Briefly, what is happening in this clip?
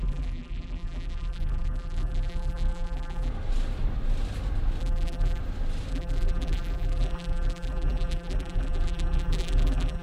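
Interior running noise of a JR Shikoku KiHa 54 diesel railcar: a steady low rumble from its twin Niigata DMF13HS diesel engines and the wheels on the rail.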